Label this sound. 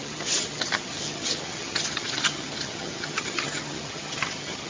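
paper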